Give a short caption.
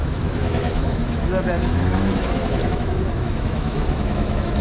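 Urban road traffic heard from a bicycle riding alongside a queue of vehicles: a steady rumble of car, van and bus engines.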